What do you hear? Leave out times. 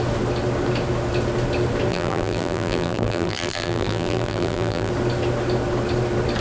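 Fasco Vanity Fair ceiling fan motor running with a steady hum and faint regular ticking.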